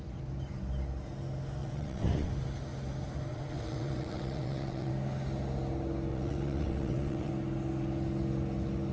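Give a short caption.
Passenger boat's engine running steadily as it motors past across the harbour.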